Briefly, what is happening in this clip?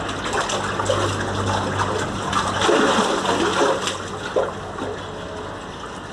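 Water splashing and sloshing in a concrete fish tank as hands grab at a fish in the water.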